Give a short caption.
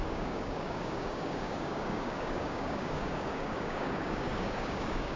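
Atlantic surf breaking on a sandy beach.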